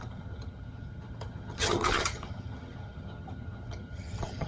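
Funko Pop box packaging being handled: a short burst of rustling and crinkling about two seconds in, with a few light clicks and a soft rustle near the end.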